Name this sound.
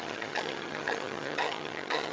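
hammer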